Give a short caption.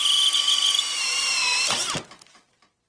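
Makita XPH07 brushless cordless hammer drill cutting a hole through 3/4-inch plywood with a hole saw, cutting through without stalling.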